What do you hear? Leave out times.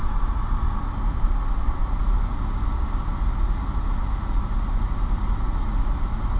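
Steady drone of a light aircraft's piston engine and propeller in cruise, heard from inside the cockpit.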